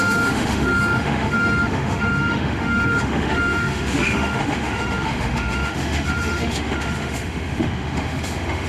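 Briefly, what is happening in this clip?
Diesel engines of heavy earthmoving machines running.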